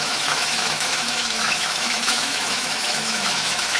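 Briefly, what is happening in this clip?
Steady sizzling hiss of cooking on a gas stove, with fish curry (kulambu) bubbling at the boil in a clay pot.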